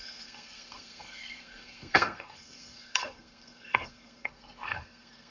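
Wooden spatula stirring kimchi frying in butter in a ceramic casserole dish, with a faint sizzle. There is a series of sharp knocks of the spatula and dishware against the dish, the loudest about one and a half seconds in.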